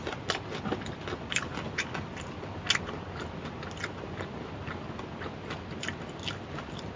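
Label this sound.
chewing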